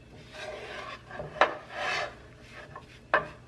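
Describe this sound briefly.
Wooden spoon scraping and stirring a thick paste of chili powder and oil in a nonstick pan: irregular rasping strokes with a few sharp knocks of the spoon against the pan. The powder is being worked into the warm oil until it is fully saturated.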